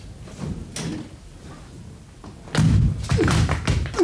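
A staged kung fu fight: after a quiet start, a quick run of thuds and slaps from blows and stamping feet begins a little under three seconds in, with short falling shouts between the hits.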